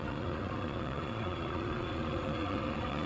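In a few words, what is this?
truck horn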